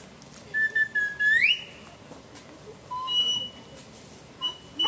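Whistled notes: a held note that slides up and holds on a higher note, then two shorter high notes, each starting with a brief lower one.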